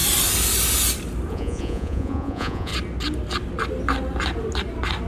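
Aerosol cooking spray hissing steadily for nearly two seconds, starting and stopping abruptly. Then quieter light clicks and scrapes of a spoon against a plastic bowl as batter is spooned into a mini waffle maker.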